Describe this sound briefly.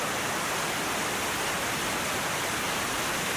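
Steady rushing wind noise over the microphone of a car-mounted camera at track speed, with the R300 car's engine faintly beneath it, its note shifting now and then.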